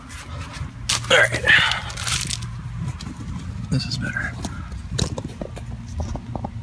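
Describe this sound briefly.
Handling noise from a phone camera being moved about: scattered clicks, rubs and rustles.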